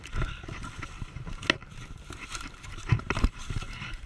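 Running footsteps crashing through leaf litter and undergrowth, with the knocks and rumble of a jolting body-worn camera. Several hard thumps, the loudest in the second half.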